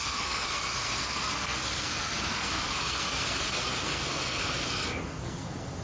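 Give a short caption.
Oxy-acetylene cutting torch hissing steadily as it cuts through a rusted, seized bolt on a truck bed cross member.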